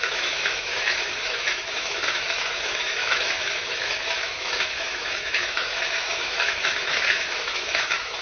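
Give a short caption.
Dense, unbroken clicking and clinking of small hard objects being handled.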